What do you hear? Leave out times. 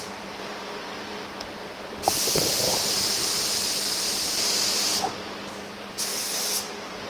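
Gravity-feed spray gun spraying thin one-component self-etching primer at low air pressure, about 8 to 10 PSI at the gun.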